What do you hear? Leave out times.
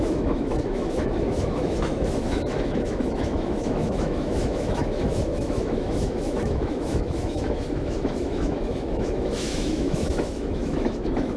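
Narrow-gauge steam train hauling loaded dirt dump cars: a steady rumble of the cars running, with wheels clicking and clanking over the rail joints.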